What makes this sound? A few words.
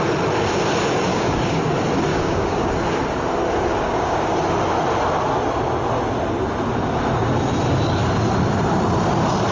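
jet engine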